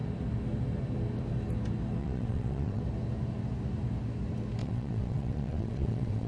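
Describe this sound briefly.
An ATR 72's turboprop engine and propeller heard from inside the cabin while taxiing: a steady drone with a low hum of several even tones.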